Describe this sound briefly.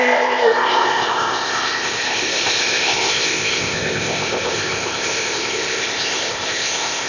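A locomotive horn sounds as a long freight train arrives, its pitch dropping as it passes.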